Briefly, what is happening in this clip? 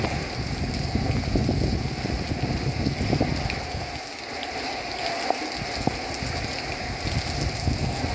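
Heavy rain pouring steadily.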